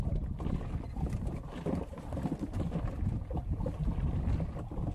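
Wind buffeting the microphone on an open boat deck: a low, uneven rumble that swells and drops from moment to moment.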